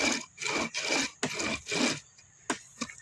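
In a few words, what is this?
chain saw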